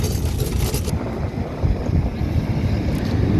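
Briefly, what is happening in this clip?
Road traffic at an airport terminal curb: vehicles running and passing.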